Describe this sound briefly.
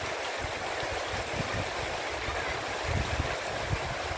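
Heavy rain pouring steadily, with gusts of wind buffeting the microphone in low rumbles.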